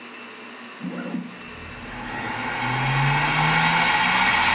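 CNC router spindle starting and spinning up to its 12,000 RPM cutting speed, its whine and air noise rising steadily in level over about two seconds and then holding. A low rising hum under it as the axis motors move the head into place, and a brief low sound about half a second in.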